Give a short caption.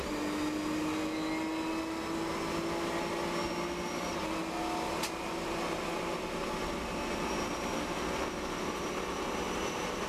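Nissan NISMO 370Z race car's V6 heard from on board at full throttle. The pitch climbs in each gear and drops sharply at each upshift, about a handful of times.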